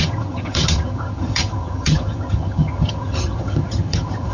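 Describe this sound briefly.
Mahjong tiles clicking and clacking on the table as players draw and discard, in irregular sharp knocks, some much louder than others. A faint steady hum lies underneath.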